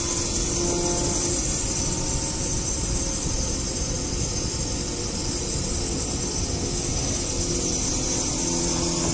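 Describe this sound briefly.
Automatic twin-spindle wood-turning lathe running, its cutters shaving two spinning wooden blanks into rounded knob shapes: a steady, loud machine-and-cutting noise with a high hiss and a few faint steady tones.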